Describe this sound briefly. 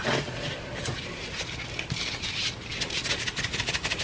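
Disposable-gloved hands rubbing seasoning into the skin of a raw whole chicken: faint rubbing and glove crinkling.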